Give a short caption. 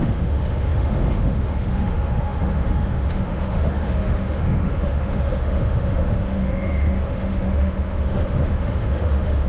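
Steady wind rumble buffeting the microphone of a camera riding on a moving bicycle.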